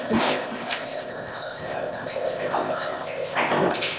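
A few sharp knocks from work on the machine, the loudest about half a second in and more near the end, over people talking in the background.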